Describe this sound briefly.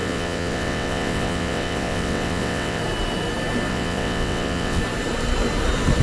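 Small 3D-printed fan driven by an RC motor, running steadily: a continuous whirr of moving air with a thin, steady high whine.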